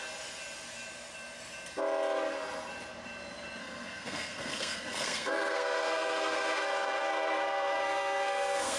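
Diesel freight locomotive's multi-chime air horn sounding the end of a grade-crossing signal: a short blast about one and a half seconds in, then a long blast from about halfway to near the end. The rumble of the approaching locomotives and train runs underneath.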